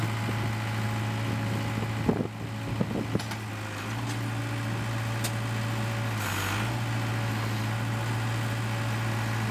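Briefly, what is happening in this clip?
Case 4-390 four-cylinder diesel of a Case 580 Super K backhoe running steadily while the hydraulics lower the outriggers and work the backhoe boom; the engine note dips and recovers several times as the hydraulics load it, with a few sharp clunks from the working machine.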